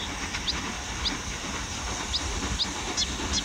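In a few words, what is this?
bird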